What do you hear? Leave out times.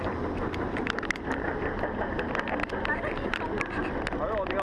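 Ride on the Hair Raiser floorless roller coaster heard from a seat in the train.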